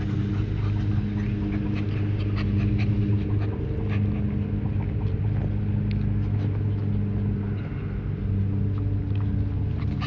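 Pembroke Welsh corgi puppies moving about close by, with scattered small clicks and ticks, over a steady low mechanical hum.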